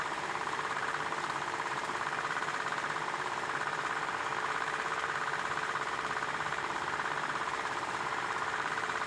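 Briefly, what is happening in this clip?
A machine's motor running steadily, with a constant hum and a fast, even rattle.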